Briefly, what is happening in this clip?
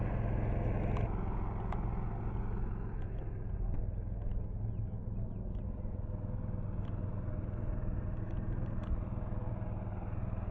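An engine running steadily at idle, a low even rumble, with a few faint ticks on top.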